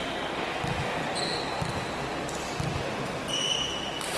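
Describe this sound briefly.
Indoor court game: several short high squeaks.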